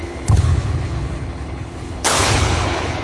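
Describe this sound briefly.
Badminton rackets striking a shuttlecock, about ten sharp cracks at irregular intervals that echo in a large hall. Low thuds of footwork run under them, with a few brief high squeaks, typical of shoes on the court.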